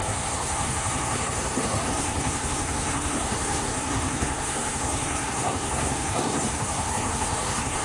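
Sawmill band saw running steadily as a log is pushed through it, the blade cutting slabs off the log: a constant mechanical drone with a high, unchanging hiss.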